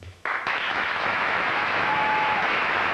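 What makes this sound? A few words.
audience applause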